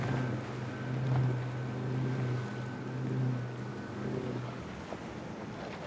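Yellowfin 26 Hybrid center-console boat's outboard engines running steadily at speed, with wind and water rushing. The engine hum cuts off about five seconds in, leaving only the wind and water noise.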